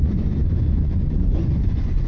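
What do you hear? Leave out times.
Honda VFR800's V4 engine running while the motorcycle is under way, under a loud low rush of wind and road noise.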